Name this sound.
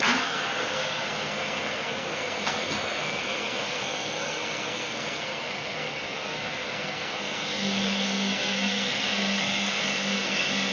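gas hiss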